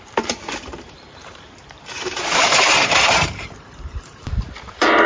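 A metal serving tray being handled and slid onto a clay oven's floor: a short knock, a second or so of scraping, then one sharp clang about four and a half seconds in, ringing with a metallic tone that fades slowly.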